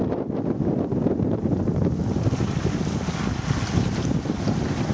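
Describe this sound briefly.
Steady rushing noise of wind on the microphone mixed with a shallow river running over stones.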